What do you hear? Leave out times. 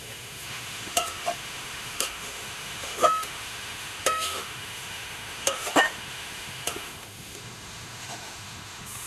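A metal spatula scraping and knocking against an iron kadhai as grated coconut is stirred, each knock with a short metallic ring.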